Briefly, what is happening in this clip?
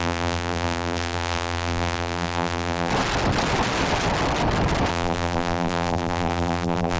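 An off-road vehicle's engine running as it travels a dirt trail, heard through a mounted camera's microphone with heavy wind rush over it. The sound is loud and steady, with small shifts in engine pitch.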